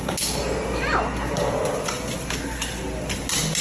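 A plastic digging scoop working through the loose granular fill of a fossil dig pit: scattered light scrapes and clicks, bunched together near the end, over a steady room hum.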